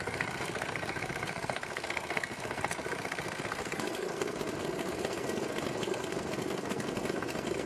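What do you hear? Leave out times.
Small vintage stationary engines running steadily.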